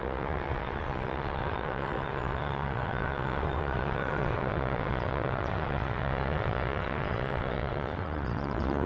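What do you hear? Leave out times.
Steady jet airliner engine noise during landing and rollout, a broad rushing rumble.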